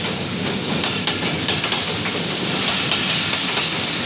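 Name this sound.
train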